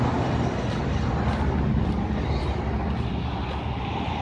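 John Deere tractor's diesel engine idling steadily, a low even rumble.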